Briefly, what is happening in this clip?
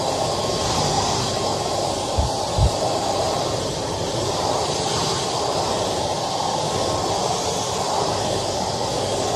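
Hair dryer running steadily: an even rush of blowing air with a faint, constant whine from the motor, and a few soft low bumps now and then.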